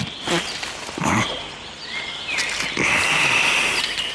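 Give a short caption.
A horse snuffling and blowing air through its nostrils close by, in two long breathy exhalations, with a few soft clicks and rustles in between.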